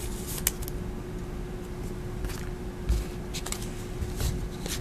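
Glossy trading cards handled and flipped through by hand: faint scattered ticks and slides as cards slip off the stack, over a faint steady hum.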